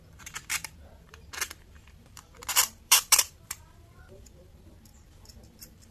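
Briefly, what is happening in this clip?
Long metal bolts clicking and tapping against thin acrylic plates as they are pushed through the drilled holes.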